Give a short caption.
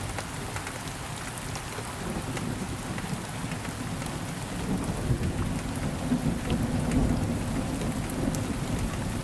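Steady rain falling.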